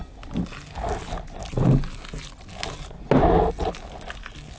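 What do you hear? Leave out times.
Thick, sticky cornstarch-and-shampoo slime being stirred and worked with a silicone spatula in a glass bowl as baby oil is mixed in: irregular squelching and scraping.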